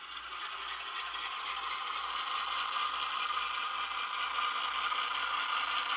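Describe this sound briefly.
An HO-scale model diesel's QSI Titan sound decoder plays an ALCO 244 diesel engine running, through the locomotive's small onboard speaker, together with the rattle of the model train rolling along the track.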